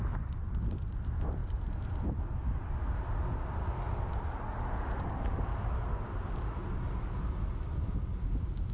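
Wind buffeting the microphone over the steady low rumble of a moving vehicle, with a few scattered small clicks.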